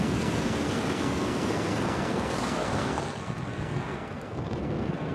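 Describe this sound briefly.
Wind buffeting the microphone of a helmet-mounted camera during flight under an open parachute: a loud, gusty rushing and rumbling that rises and falls.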